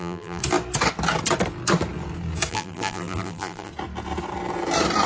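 Two Beyblade spinning tops, a bootleg Xiphoid Xcalibur and a Hasbro Fierce Achilles, spinning and clashing in a plastic stadium. Irregular sharp clacks sound over a spinning whir, with a louder stretch about four and a half seconds in.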